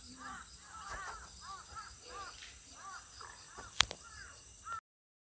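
Crows cawing over and over, about two calls a second, with one sharp click about three and a half seconds in. The sound cuts off abruptly near the end.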